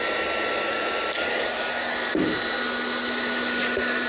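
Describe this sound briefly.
Electric heat gun blowing hot air on curing fiberglass resin, a steady rush with a high whine.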